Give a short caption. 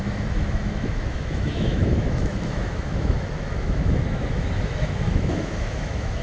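Wind buffeting the microphone over the wash of small waves breaking on the shore, with faint voices.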